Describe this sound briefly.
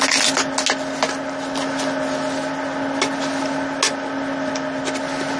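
Clear plastic packaging of a store-bought chicken wrap crackling and clicking as it is handled and opened.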